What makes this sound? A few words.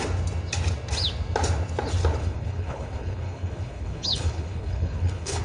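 garden trowel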